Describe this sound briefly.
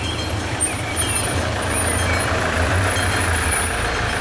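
Road vehicles idling in the queue at a level crossing while the crossing's classic warning bell rings on steadily.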